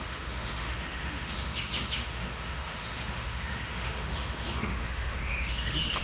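Small birds chirping in short calls over a low wind rumble on the microphone, with a few clicks of movement. About two-thirds of the way through the sound cuts out briefly and gives way to a steadier rushing noise.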